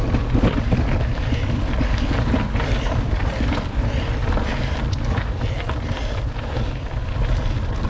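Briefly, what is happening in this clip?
Wind buffeting the microphone during a bike ride, a steady low rumble throughout.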